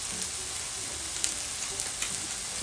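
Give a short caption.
Lamb chops and scallops sizzling steadily on a tabletop grill plate, with scattered small crackles and ticks.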